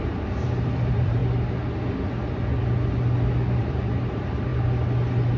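Steady low hum with an even hiss: the background room tone of a large gym.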